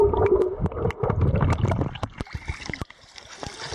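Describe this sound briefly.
Camera microphone going under river water.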